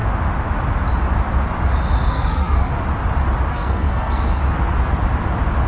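A small songbird singing a quick run of short, high, falling chirps for about five seconds, over a steady low rumble.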